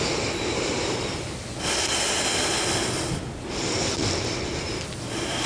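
A woman breathing slowly in and out, mostly through the nose, in long even breaths, the loudest about two seconds in.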